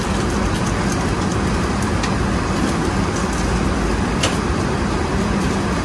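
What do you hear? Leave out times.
Steady cabin noise of an Airbus A380 in cruise: the low, even drone of the engines and air rushing past the fuselage, with a few faint clicks.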